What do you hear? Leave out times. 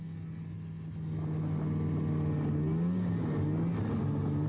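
1999 Polaris snowmobile's two-stroke engine running under way.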